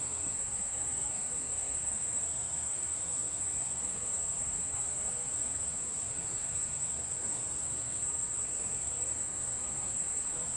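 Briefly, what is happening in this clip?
Insects singing: a steady, high-pitched trill that runs on without a break.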